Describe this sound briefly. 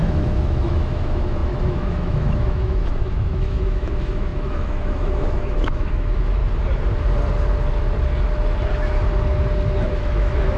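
Street riding sound from a handlebar-mounted Apollo Explore electric scooter in city traffic.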